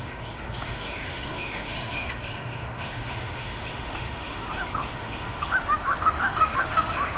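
Steady rain falling on a wetland pond, with birds calling over it: a run of short, high, falling chirps, then a quick series of louder, lower calls near the end.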